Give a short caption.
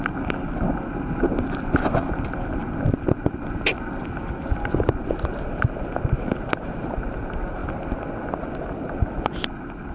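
Underwater ambient noise: a steady low rush of water with scattered irregular clicks and crackles, and a faint high steady tone that comes and goes.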